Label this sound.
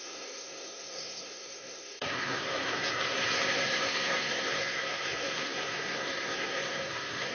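bandsaw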